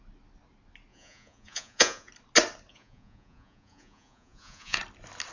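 Two loud, sharp lip smacks right at the microphone, about half a second apart, then a stretch of rustling and bumping as the webcam is swung round.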